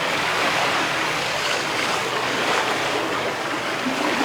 Soundscapes > Nature
Sea Sennheiser MKE 600
Shotgun recording with Sennheiser MKE 600 recorded with Zoom H-6.
CALM, OUTDOOR, SEA, AMBIENCE